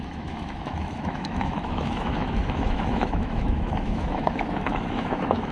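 Footsteps crunching on loose gravel and broken asphalt, with a steady hiss behind them that grows slowly louder.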